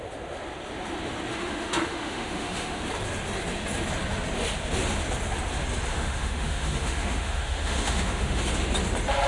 Freight train passing by Khotkovo station, 10 Oct. 2021